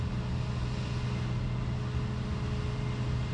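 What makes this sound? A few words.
combine harvester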